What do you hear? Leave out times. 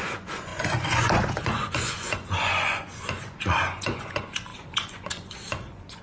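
Close-up eating sounds from a person tearing apart and biting into a cooked lobster: shell cracking and rubbing, small clicks and chewing.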